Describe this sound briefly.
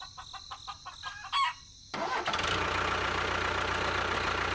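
Small electric motor of a miniature DIY tractor running in spells with clicks between them.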